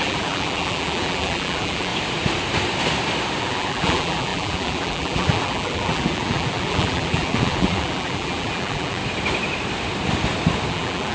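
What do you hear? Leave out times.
Steady outdoor evening ambience: a broad rushing hiss with a constant high-pitched drone, typical of summer insects calling at dusk.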